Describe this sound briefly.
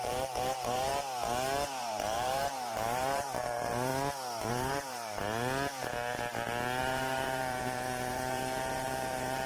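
Stihl 070 two-stroke chainsaw at full throttle ripping a log lengthwise in freehand milling.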